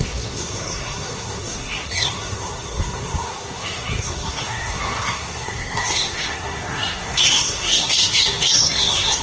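Small birds chirping outdoors, a few scattered calls at first and then a busy run of rapid, quick high chirps over the last few seconds, over a low steady rumble.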